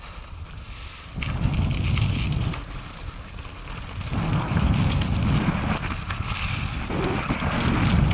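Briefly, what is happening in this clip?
Mountain bike rolling fast over a gravel forest trail, its tyres crunching over stones and the bike rattling and knocking.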